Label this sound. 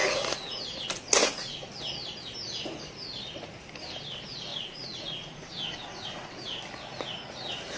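noodle slurping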